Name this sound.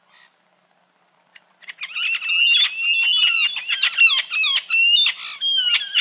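parrot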